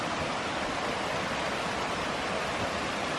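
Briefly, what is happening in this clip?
River water rushing over rocky rapids and small falls: a steady, even rush.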